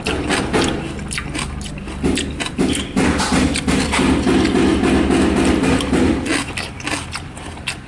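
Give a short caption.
Close-miked chewing and crunching of mouthfuls of rujak, crisp fruit pieces in a thick spicy sauce, eaten by spoon.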